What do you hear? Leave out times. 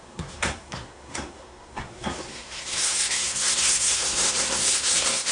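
A metal lamp strip being wiped down with acetone.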